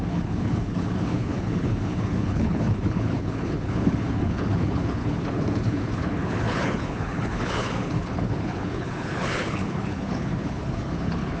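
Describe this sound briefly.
Inside a moving vehicle's cab: steady engine and road rumble while driving. Brief whooshes come several times, as oncoming traffic passes.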